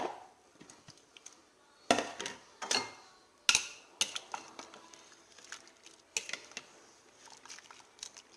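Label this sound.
pot stirring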